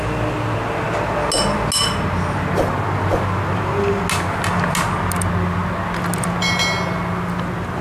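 A metal spoon clinking against a ceramic gravy bowl and plate as gravy is spooned onto a fried chicken chop: a handful of sharp clinks with a short ring, two close together about one and a half seconds in, more spread through the rest and a small cluster near the end. A steady low hum runs underneath.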